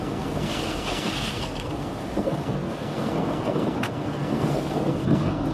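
Storm-force wind, a steady heavy rumble with a hissing gust about half a second in and one sharp click near the end.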